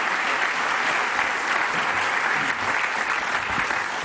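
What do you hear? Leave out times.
Audience applauding steadily.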